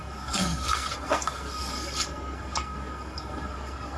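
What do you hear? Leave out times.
Scattered clicks and knocks of kitchen things being handled on a counter.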